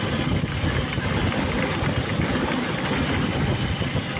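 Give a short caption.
A small vehicle's engine running steadily as it drives along a road, heard from on board, with a constant clatter of the vehicle body and road noise.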